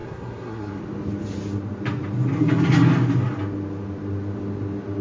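Induction cooktop humming steadily as it heats oil in a frying pan. A couple of short clicks and a brief knocking, rattling noise come about two seconds in.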